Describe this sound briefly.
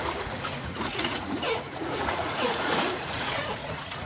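Seawater lapping and splashing against the side of a small outrigger boat, a steady wash of water noise.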